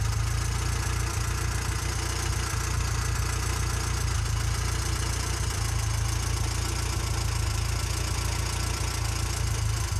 Sound effects > Vehicles
Fiat 600 MOTOR BACK
Back POV of a engine from a Fiat 600 Recorded with: Sound Devices Mix-Pre 6-II, Sennheiser MKH 416.
automobile, car, engine, motor, vehicle